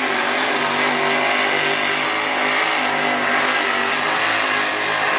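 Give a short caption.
Supercharged small-block V8 of a mini rod pulling tractor running at high revs under full load as it drags the weight sled. A loud, steady engine note that wavers only slightly in pitch.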